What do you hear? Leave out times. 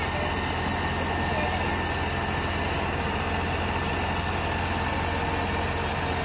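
Diesel engines of two tractors, a Sonalika 750 and a New Holland 3630, running hard under load as they pull against each other in a tug of war. A steady low drone holds throughout, with faint voices of onlookers over it.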